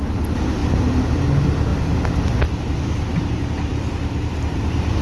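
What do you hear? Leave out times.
Steady low rumble of idling vehicle engines and road traffic, with a few sharp clicks scattered through it.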